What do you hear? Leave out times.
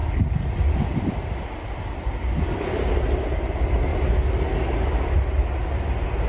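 West Coast Railways Class 37 diesel locomotive, its English Electric V12 diesel engine running with a heavy low rumble as it passes at close range.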